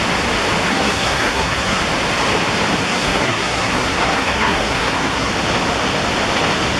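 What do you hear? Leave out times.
A waterfall with a 100-metre vertical drop pouring into the gorge below: a continuous, even rush of falling water.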